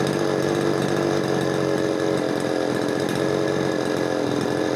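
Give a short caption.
Two-stroke chainsaw running at a steady idle.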